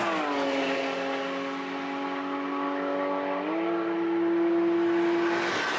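Cars passing at speed on a race track. One goes by close at the start, its engine note dropping as it passes, then holding a steady tone and jumping up in pitch about three and a half seconds in as it pulls away. Near the end another car approaches loudly.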